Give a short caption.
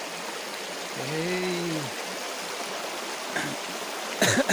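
Shallow mountain river rushing and gurgling over stones, a steady flowing noise.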